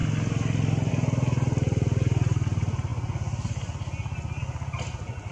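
A motor engine running with a low, even throb, loudest about one and a half to two and a half seconds in and fading toward the end.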